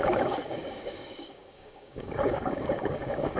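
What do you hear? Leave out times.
Scuba diver breathing through a regulator, heard underwater.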